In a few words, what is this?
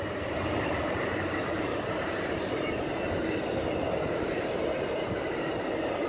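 passenger train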